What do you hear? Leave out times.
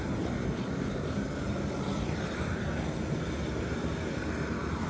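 Hand-held gas flame torch running with a steady, loud roar of burning gas as it singes the bristles off a slaughtered pig's carcass.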